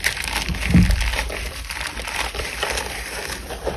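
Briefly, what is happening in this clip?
Reformed gym chalk being crushed and crumbled by hand in water: dense, continuous crunching and crackling that cuts out briefly a few times.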